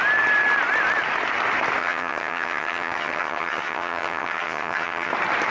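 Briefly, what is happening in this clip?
Audience applauding in a church concert hall as the orchestra takes the stage.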